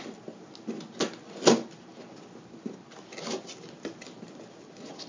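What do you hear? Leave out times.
Packing tape on a cardboard box being slit with a key and picked and peeled by hand: scattered scratches, crackles and light taps on the cardboard.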